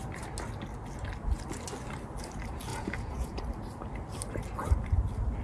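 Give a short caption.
Dog licking and chewing a treat through a plastic basket muzzle, making many small wet clicks, with a few louder low thumps as the muzzle knocks against the hand.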